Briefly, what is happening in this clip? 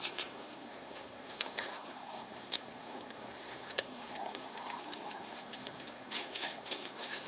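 Irregular light plastic clicks and ticks from the barrel and inner parts of a Canon EF 50mm f/1.8 II lens being handled and twisted as its focus ring and internal assembly are worked loose.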